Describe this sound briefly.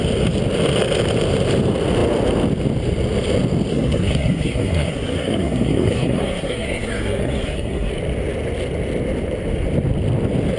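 Longboard wheels rolling over an asphalt path: a steady low rumble.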